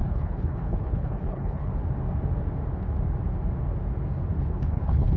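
Steady low rumble of background noise with no clear events, swelling briefly near the end.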